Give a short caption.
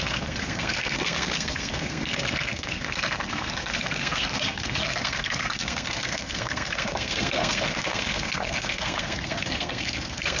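Close water splashing and dribbling as mute swan cygnets dabble and feed with their bills at the surface, a busy run of small splashes and slurps.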